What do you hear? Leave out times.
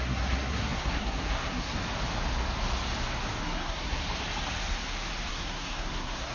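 City traffic on wet roads: a steady rushing hiss.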